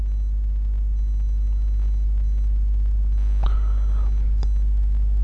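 Steady low electrical hum and faint hiss of background noise, with a thin high whine that comes and goes. A brief faint sound comes a little over halfway through, with a single tick about a second later.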